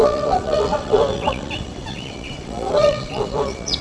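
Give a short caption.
Geese honking repeatedly in short calls.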